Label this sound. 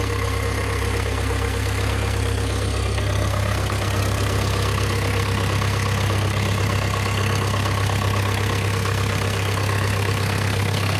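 diesel engine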